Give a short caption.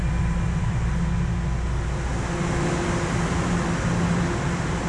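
TTC Line 1 subway train at the platform: a low rumble with a steady hum beneath.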